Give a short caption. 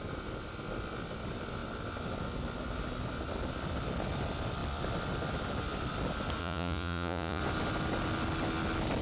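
Yamaha R15 V4 motorcycle on the move: engine and wind noise, getting steadily louder.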